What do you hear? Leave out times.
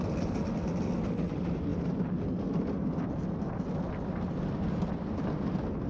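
Steady wind noise on an action camera's microphone over a continuous low rumble, swelling and easing a little without stopping.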